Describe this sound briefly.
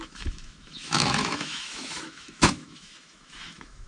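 Thin wooden rolling pins clicking and knocking against wooden boards as bread dough is rolled out.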